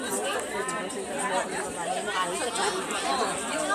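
Chatter of several people talking at once, voices overlapping at a steady level.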